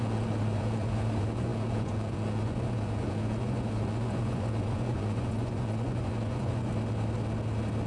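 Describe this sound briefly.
Carrier International Series 27,500 BTU window air conditioner running.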